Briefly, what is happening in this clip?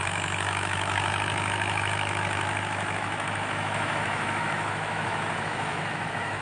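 Ford 6640 tractor's four-cylinder diesel engine working under load as its front blade pushes soil, with a loud exhaust note.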